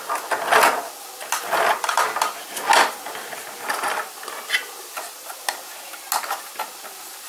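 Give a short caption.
Plastic building-block toy truck rolled back and forth across a wooden tabletop.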